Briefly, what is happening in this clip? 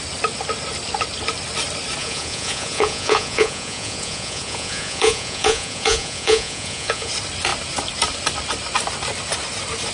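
Machete working an upright green bamboo culm: scattered light taps and scrapes of the blade on the bamboo.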